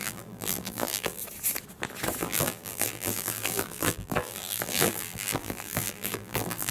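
Paper brochures and folded leaflets rustling and sliding against each other as they are handled, with many irregular crinkles and flaps.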